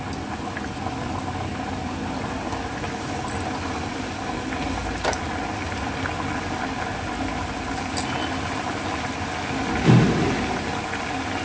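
Thekua dough pieces deep-frying in hot oil in a kadhai: a steady sizzle and bubbling, with a few faint clicks and a brief low thud about nine and a half seconds in.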